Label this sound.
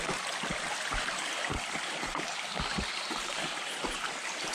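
footsteps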